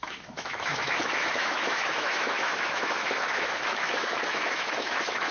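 Audience of a few hundred people applauding, starting about half a second in and continuing steadily.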